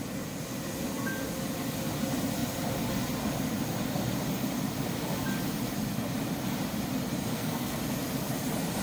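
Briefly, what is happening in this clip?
A train passing close by on the rails.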